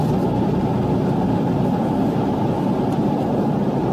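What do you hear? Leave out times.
Steady low rumble of cars idling in a stopped queue, heard from inside a stationary car's cabin, with a couple of faint clicks.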